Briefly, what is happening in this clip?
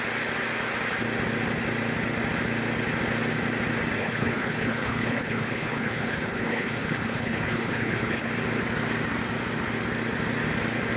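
Gas snowblower engine running steadily at a warmed-up idle.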